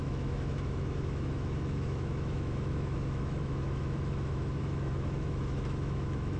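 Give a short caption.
Helicopter running steadily: a loud, even drone with a strong low hum and several steady tones above it.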